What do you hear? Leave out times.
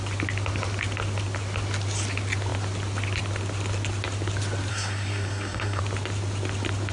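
Wooden craft stick stirring acrylic paint in a small plastic cup, working in extra paint to thicken a mix that was too thin. It makes irregular light clicks and taps against the cup over a steady low hum.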